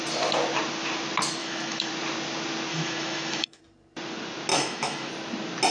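Stainless knife and fork clinking and scraping on a ceramic dinner plate while cutting a meat patty and roast potatoes: a few sharp clinks and short scrapes, over a faint steady hum. The sound breaks off completely for about half a second midway.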